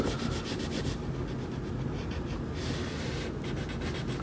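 Red wax crayon rubbed back and forth across paper, coloring in a flag stripe. Quick, scratchy strokes at first, lighter in the middle, then picking up again near the end.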